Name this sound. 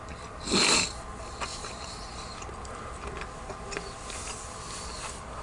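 sniff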